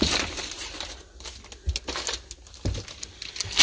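Rustling and a few soft knocks of someone moving about and handling things inside a small camper van, with the loudest rustle near the end.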